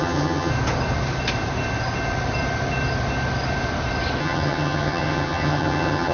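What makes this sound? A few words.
train horn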